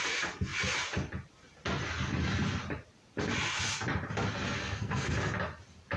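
A Silverstone PC tower case being turned over by hand and set down on a wooden desk: three spells of rubbing and scraping with light bumps.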